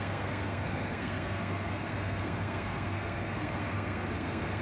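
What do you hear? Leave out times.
English Electric Class 37 diesel locomotive running light engine past, its twelve-cylinder diesel running with a steady low hum under the noise of the moving locomotive.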